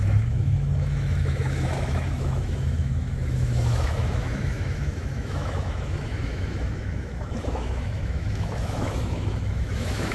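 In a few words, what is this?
lake waves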